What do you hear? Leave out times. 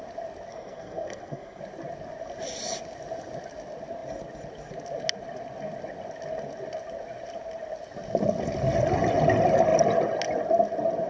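Scuba regulator breathing heard underwater.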